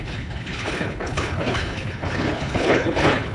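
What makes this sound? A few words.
hand tool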